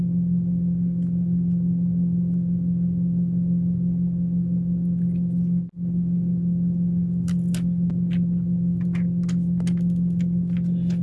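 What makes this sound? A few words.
hum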